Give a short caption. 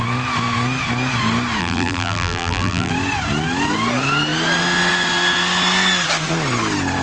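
Rally car engine revving hard, its pitch climbing and dropping again and again through gear changes.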